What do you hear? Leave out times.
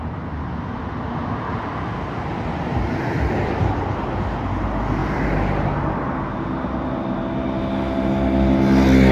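Road traffic passing close by: several vehicles go past one after another.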